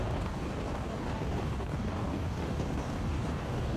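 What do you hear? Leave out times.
Great Lakes biplane's propeller engine running steadily, heard very loud and close, near overloading the microphone.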